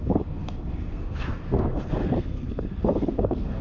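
Wind buffeting the microphone, with a few irregular footsteps squelching through wet, waterlogged mud.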